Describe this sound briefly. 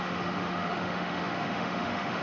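Steady low engine hum over a wash of outdoor mechanical, traffic-like noise.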